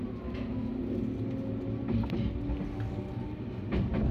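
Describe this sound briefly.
Electric train heard from inside a passenger car as it pulls out of a station and gathers speed: a whine slowly rises in pitch over a steady low hum while the wheels click and clack over the rails.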